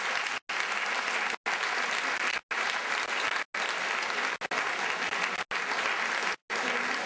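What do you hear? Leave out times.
Audience applauding steadily.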